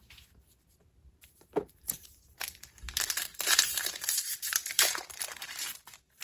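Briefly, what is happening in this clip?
Foil Pokémon booster pack wrapper being crinkled and torn open.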